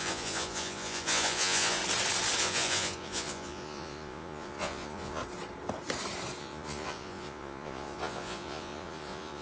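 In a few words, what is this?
plastic bag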